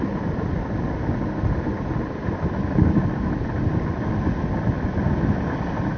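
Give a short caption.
Ocean surf washing over rocks in a continuous rush.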